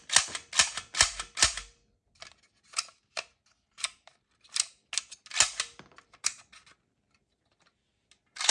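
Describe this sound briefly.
Plastic toy blaster firing in rapid volleys.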